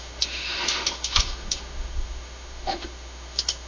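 About ten sharp, irregular computer mouse clicks, bunched in the first two seconds and again near the end, with a brief soft rustle around a second in and a steady low hum underneath.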